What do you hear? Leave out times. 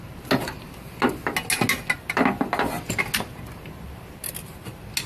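Light, irregular clicks and taps of hand work with a soldering iron and solder wire on a TV's LED backlight strip connector, resoldering a joint that had no continuity. The taps come in a cluster late on.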